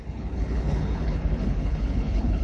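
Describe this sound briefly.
A very slow BNSF freight train passing close by.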